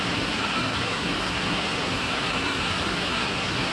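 Steady background hiss of room and microphone noise, with a faint steady high tone running through it.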